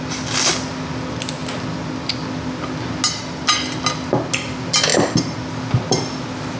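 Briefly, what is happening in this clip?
Crab leg shells being cracked and snapped apart: a run of sharp, separate cracks and clicks.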